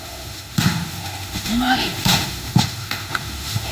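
Hands striking a volleyball during a rally, as a few sharp slaps. The loudest come about a second in and just after two seconds, with lighter hits following.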